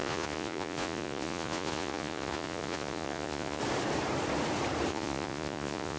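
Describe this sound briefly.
Steady rush of a waterfall and rocky stream cascading over boulders.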